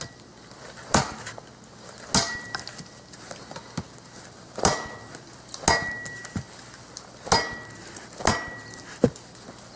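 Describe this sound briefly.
Cold Steel Special Forces shovel, a thick, fully sharpened steel blade used as an axe, chopping through a dead, dry branch.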